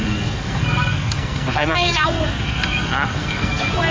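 Steady rumble of city street traffic, with brief bits of voices over it, the clearest about halfway through.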